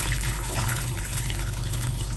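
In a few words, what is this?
liquid pouring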